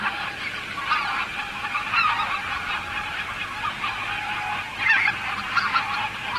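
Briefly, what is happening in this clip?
A large flock of wild geese calling, faint: an unbroken chorus of overlapping honks, with single louder calls standing out now and then.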